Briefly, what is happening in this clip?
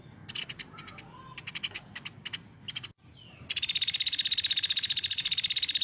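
Caladi woodpecker calls.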